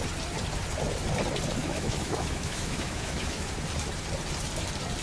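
Heavy rain pouring onto a paved rooftop terrace: a steady, dense hiss of drops splashing on the wet bricks, with a low rumble underneath.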